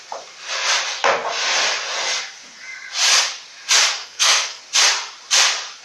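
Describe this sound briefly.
A fingertip scraping strokes through a layer of dry rice bran, each stroke a short gritty swish.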